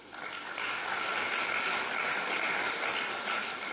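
Audience clapping, beginning about a third of a second in and building a little louder within the first second.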